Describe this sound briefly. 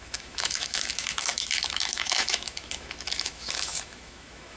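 Scissors snipping across the top of a foil trading-card pack, with the foil wrapper crinkling as it is handled and pulled open.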